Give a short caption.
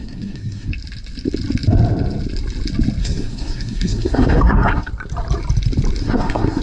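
Sea water sloshing and gurgling around a spearfisher's camera, with irregular low thuds and short knocks.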